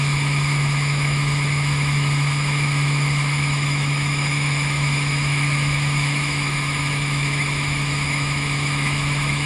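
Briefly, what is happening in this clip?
Motorboat engine running steadily at speed while towing, with the rush of the wake and spray.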